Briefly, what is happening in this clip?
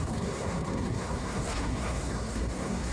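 A passenger train heard from its own open doorway while running: a steady rush of wheel and air noise.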